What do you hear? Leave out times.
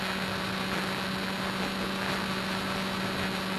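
HobbyKing Bixler's electric motor and pusher propeller running steadily in flight, picked up close by the plane's onboard camera.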